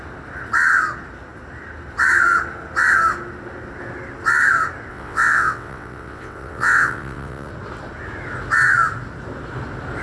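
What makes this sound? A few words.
bird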